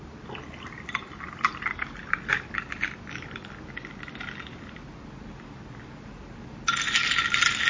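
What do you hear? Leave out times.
Milk poured over ice in a ribbed glass tumbler, ice cubes clinking against the glass.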